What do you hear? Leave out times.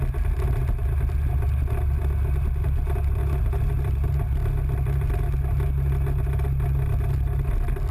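ATV engine running steadily while riding along a dirt trail, heard from on board: a loud, constant drone heavy in the low end with no clear changes in pace.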